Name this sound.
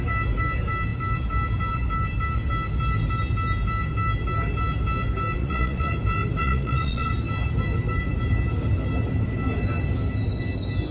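metro train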